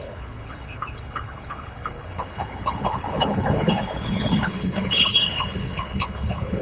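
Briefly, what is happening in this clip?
Outdoor street ambience.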